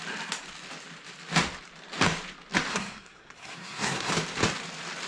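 Clear plastic bag crinkling and rustling as it is worked off a boxed unit, with several louder rustles through the middle.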